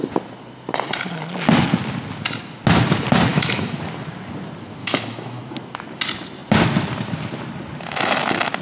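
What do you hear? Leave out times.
Aerial fireworks shells bursting.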